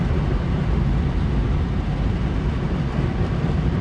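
Steady, low rushing of airflow around a glider's cockpit in flight.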